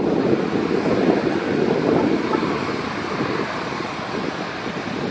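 Airbus A320's jet engines running as the airliner rolls along the runway, a steady noise mixed with gusty wind buffeting the microphone.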